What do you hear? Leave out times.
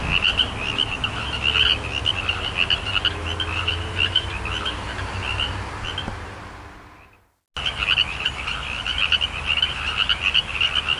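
A chorus of frogs calling in fast, dense, repeated high pulses over a low rumble.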